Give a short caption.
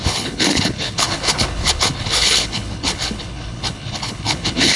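Handling noise of a hand-held phone camera.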